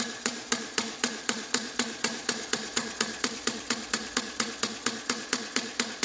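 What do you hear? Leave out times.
Compressed-air-powered inverted hit-and-miss model engine running in straight four-stroke mode, a sharp pop at each firing as its quick-release dump valve admits air to the cylinder.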